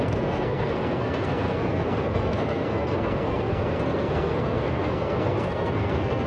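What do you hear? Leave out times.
Long train of railroad flatcars rolling steadily across a steel trestle bridge, a continuous rumble and clatter of wheels on rail.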